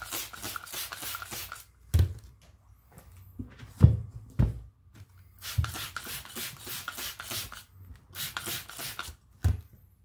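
Trigger spray bottle squirting soapy dish-soap water onto a mower tire, in quick runs of many short hissing squirts. Between the runs come a few dull thumps, the loudest about halfway through.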